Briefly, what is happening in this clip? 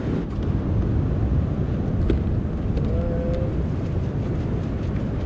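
Steady wind buffeting the microphone over the rush of surf breaking below the pier.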